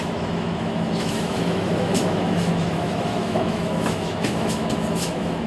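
Mercedes-Benz Citaro C2 Hybrid city bus running, a steady low hum with a few light clicks and rattles.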